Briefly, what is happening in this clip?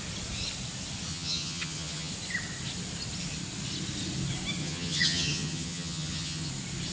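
Wild birds calling in short, scattered chirps over a steady low drone like a distant jet, which comes from a hospital nearby. A steady high-pitched tone runs underneath.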